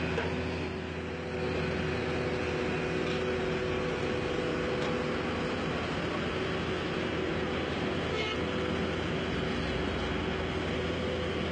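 Ingersoll Rand single-drum road roller's diesel engine running steadily under load as the roller climbs ramps onto a truck trailer, with a steady whining tone over the engine. It gets a little louder about one and a half seconds in.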